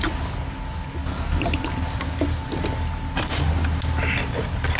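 A person drinking water and then chewing a mouthful of rice and vegetables: faint, scattered mouth clicks and smacks over a steady low hum.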